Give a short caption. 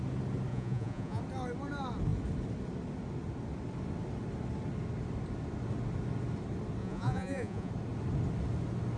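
A road vehicle's engine and road noise drone steadily while driving at speed.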